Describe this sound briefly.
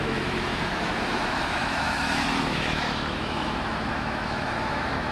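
Diesel engines of a Shantui SD22 crawler bulldozer and a dump truck running as the truck tips a load of soil and rock.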